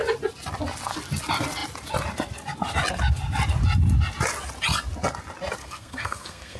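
A dog panting and moving about, among scattered small knocks and rustles, with a low rumble a little past the middle.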